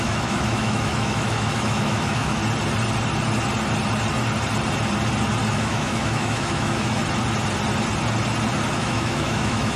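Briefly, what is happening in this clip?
Steady jet engine and airflow noise inside a fighter jet's cockpit in flight, an even rushing hum that does not change.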